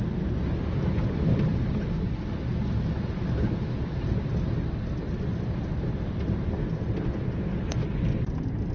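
Car driving slowly through shallow water over a flooded river causeway, heard from inside the cabin: a steady low rumble with the hiss of water thrown up by the tyres. A single click about seven and a half seconds in.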